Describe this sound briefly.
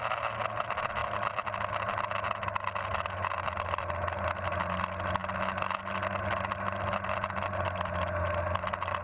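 Motorcycle engine running under way, recorded by a camera mounted on the bike, with heavy wind rush over the microphone.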